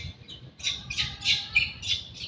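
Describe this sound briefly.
Small birds chirping.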